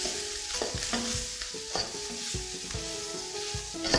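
Diced bacon and fresh shiitake mushrooms sizzling in a nonstick wok while a spatula stirs them, scraping and tapping against the pan now and then.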